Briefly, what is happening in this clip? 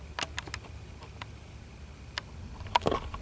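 Irregular light clicks, taps and scrapes of movement in and around a wire sugar glider cage.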